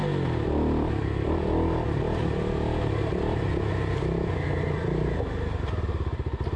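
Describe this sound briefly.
FPV quadcopter's electric motors buzzing steadily, their pitch rising and falling as the throttle changes, over a rush of wind noise.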